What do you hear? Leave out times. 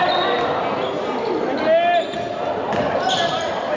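Basketball bouncing on a hardwood gym floor during play, with voices of players and spectators calling out throughout, all echoing in a large gymnasium.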